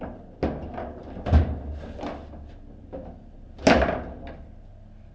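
Foosball play: a string of sharp knocks and clacks as the ball is struck by the plastic figures on the rods and bangs against the table, with the loudest knock about four seconds in.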